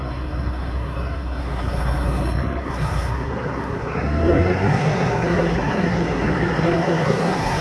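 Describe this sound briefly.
Spedo Fruipick walnut tree shaker at work: its engine runs low.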